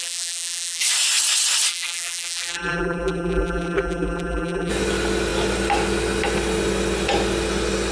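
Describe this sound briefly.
Compressed-air blow gun hissing in two long blasts.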